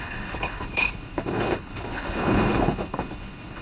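Makeup brushes knocking against a ceramic dish as they are handled: a sharp click at the start and another about a second in, then soft rustling.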